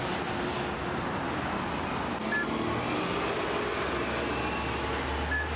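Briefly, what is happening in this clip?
Transit buses running at a street stop, their engines humming and changing pitch as they move off.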